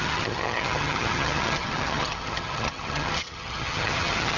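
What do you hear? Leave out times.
Continuous crackling, rustling noise with scattered small clicks and a few brief dips in level, of the kind made by handling and rubbing.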